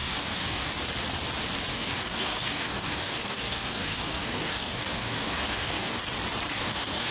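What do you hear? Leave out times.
Pork belly and mushrooms sizzling on a hot grill plate: a steady crackling hiss with scattered small pops.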